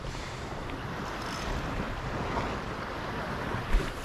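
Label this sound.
surf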